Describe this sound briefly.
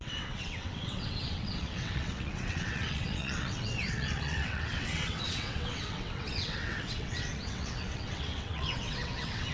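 Many birds chirping and singing at once, a dense chorus of overlapping short calls over a steady low rumble of background noise.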